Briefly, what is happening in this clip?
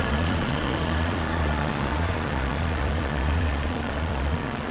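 Class 166 Networker Turbo diesel multiple unit moving slowly.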